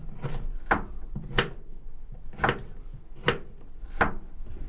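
A kitchen knife chopping food on a cutting board: about seven slow, separate strokes, roughly one every three-quarters of a second.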